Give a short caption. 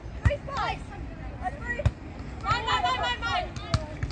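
A beach volleyball being struck during a rally.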